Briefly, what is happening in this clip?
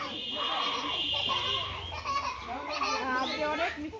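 Small children's voices and adults talking over each other.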